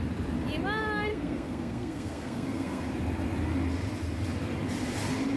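Metal shopping trolley rolling over a concrete floor: a steady rattling rumble from its wheels and wire frame. About half a second in, a child gives one short high-pitched call.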